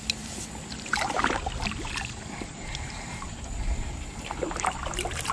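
Kayak paddle strokes: a double-bladed paddle dipping and pulling through the water on alternate sides, with splashes and drips, the strongest strokes about a second in and again near the end.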